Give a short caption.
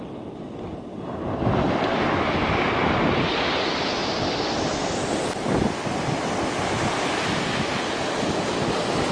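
Surf breaking and washing up the sand in a continuous rush that swells and eases as waves come in, with wind buffeting the microphone.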